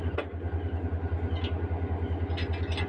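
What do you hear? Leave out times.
1500 HP 2600-series diesel locomotive's engine idling with a steady, pulsing low hum.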